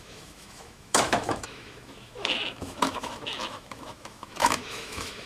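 Hands working EPO foam model-plane parts: a handful of short rubbing scrapes of foam on foam as the glued horizontal stabilizer is pressed and seated into its slot in the fuselage.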